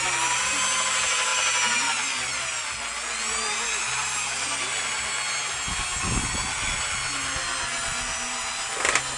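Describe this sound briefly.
Electric drill with a mixing rod stirring thick liquid soap in a plastic bucket.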